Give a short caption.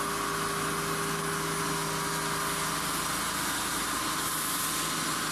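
Steady hum of running machinery, several even tones over a noisy whirr.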